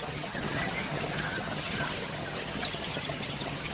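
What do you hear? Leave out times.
Outdoor ambience.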